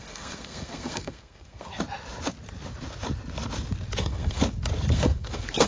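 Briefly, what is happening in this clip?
Hand-cranked ice auger, freshly rebuilt with new blades, boring through lake ice.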